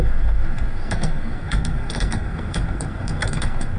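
Computer keyboard keys being pressed: about a dozen light, irregular clicks starting about a second in.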